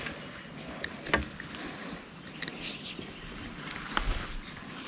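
Insects trilling with a steady high-pitched tone, with a couple of soft clicks from handling a small bass and its hook.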